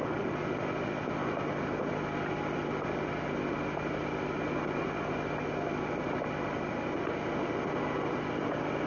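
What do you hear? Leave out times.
A steady engine-like rumble with a constant low hum and scattered light clicks.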